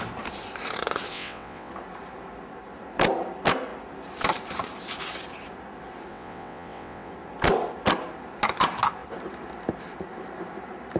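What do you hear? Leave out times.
Self-inking rubber stamp pressed down onto paper documents.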